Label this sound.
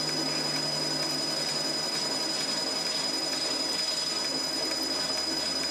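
lathe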